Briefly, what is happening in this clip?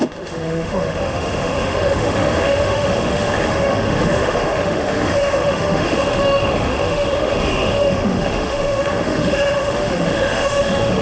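Norfolk Southern freight train rolling past at a road crossing: a steady rumble of wheels and cars.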